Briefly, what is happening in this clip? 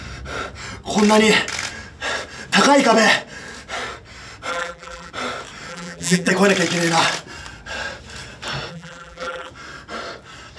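A man gasping and panting heavily, out of breath after a wrestling match.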